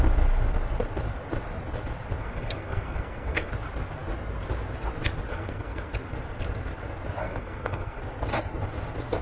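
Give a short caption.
Close-up eating sounds of instant noodle soup being slurped and chewed, with scattered short clicks of a metal fork and spoon against the bowl, over a steady hiss of heavy rain.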